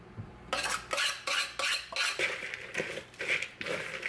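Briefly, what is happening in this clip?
A utensil stirring and scraping cereal in a plastic mixing bowl.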